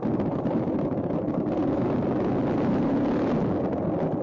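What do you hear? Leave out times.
Yamaha XT single-cylinder four-stroke motorcycle engine running at a steady speed while riding.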